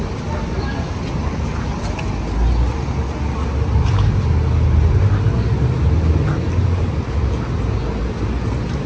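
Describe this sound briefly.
City street traffic noise: a steady wash of car engines and tyres.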